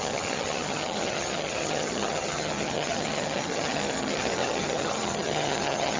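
Steady ambience of a railway station hall: an even hiss with faint, indistinct voices in the background.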